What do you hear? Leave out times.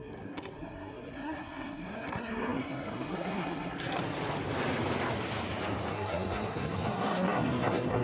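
Jet engine noise from a pair of fighter jets flying over.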